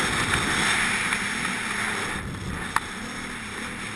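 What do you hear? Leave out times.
Can-Am Renegade 800 ATV's V-twin engine running under way, its revs rising and falling over and over as the throttle is worked, with wind rushing over the handlebar-mounted camera's microphone. A few sharp clicks.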